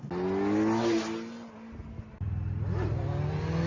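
Kawasaki Z900 motorcycle's inline-four engine accelerating, rising in pitch, easing off briefly about two seconds in, then climbing again. It starts and cuts off abruptly.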